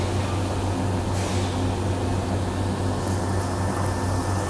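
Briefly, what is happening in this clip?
Steady low machinery hum of a factory floor.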